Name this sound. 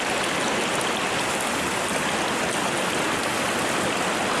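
water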